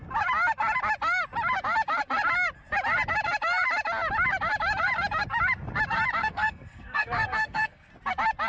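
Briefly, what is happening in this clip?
A huge flock of geese calling, a dense chorus of many overlapping honks and yelps.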